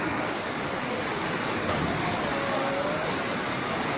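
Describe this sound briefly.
Fast-flowing muddy floodwater rushing, a steady loud noise, with faint voices in the distance.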